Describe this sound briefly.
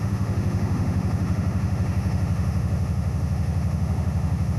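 Douglas A-1 Skyraider's Wright R-3350 Duplex-Cyclone 18-cylinder radial engine running steadily, a low rumble, shortly after a cold start.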